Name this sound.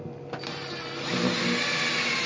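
electric drill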